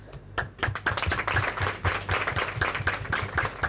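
A group of people clapping their hands, starting about half a second in as a dense patter of claps.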